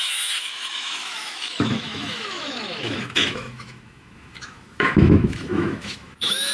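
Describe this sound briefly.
Power tool running in several separate bursts with short pauses between them, its pitch dropping off as it winds down after some of the bursts.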